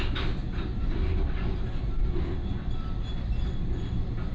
Shalun Line, Guiren District - In the train compartment
from Shalun Station to Chang Jung Christian University Station